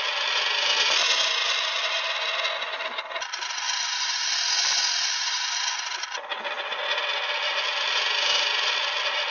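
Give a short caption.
A coin spinning on its edge on a wooden tabletop.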